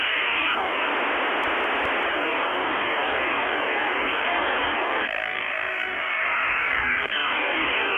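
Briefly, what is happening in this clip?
Telephone-line sounds: steady tones.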